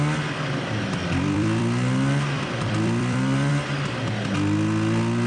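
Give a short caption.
Sachs 440 twin-cylinder two-stroke snowmobile engine being blipped on the throttle over and over.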